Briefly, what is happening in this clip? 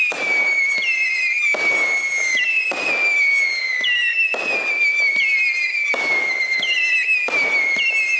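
A 500-gram, 36-shot fireworks repeater cake firing shot after shot.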